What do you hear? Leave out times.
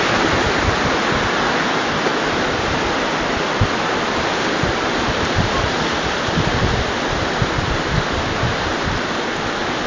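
Steady ocean surf washing onto a sandy beach.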